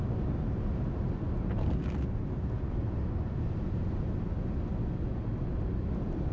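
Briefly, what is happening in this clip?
Steady road noise inside a moving car at speed.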